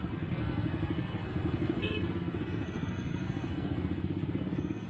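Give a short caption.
Small motorcycle engines running in slow, crowded traffic. The nearest bike sits right by the microphone and gives a loud, steady rumble.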